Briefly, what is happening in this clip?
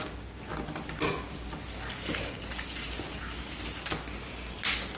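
Origami paper being folded and creased by hand: faint rustling with a few sharp little clicks.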